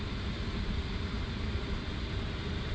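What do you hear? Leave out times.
Steady flight-deck noise of an Airbus A330-200 taxiing in at idle thrust.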